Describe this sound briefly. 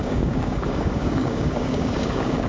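Wind buffeting the helmet camera's microphone and tyre rumble from a mountain bike descending a gravel fire road.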